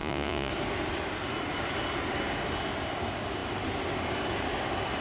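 Jet engines of an Air Berlin Boeing 737-300 (CFM56-3 turbofans) running steadily as the airliner moves along the runway: an even rushing noise with a faint, thin high whine over it.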